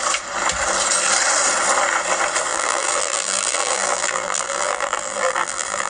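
Skateboard wheels rolling on rough pavement: a steady rushing noise, with sharp clicks and clacks that come more often in the second half.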